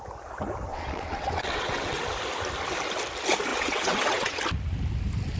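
Small sea waves washing and lapping over rocks and pebbles, a steady hiss of water. About four and a half seconds in, wind buffeting the microphone takes over as a low rumble.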